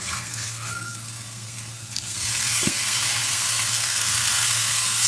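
Raw lamb pieces scraped off a plate into a pan of hot oil, garlic, ginger and coconut. A low frying sizzle jumps about two seconds in to a loud, steady sizzle as the meat hits the oil.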